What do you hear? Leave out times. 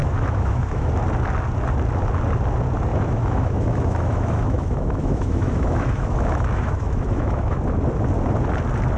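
Motorcycle engine running steadily as the bike rides along a grassy track, with heavy wind rumble on the camera microphone.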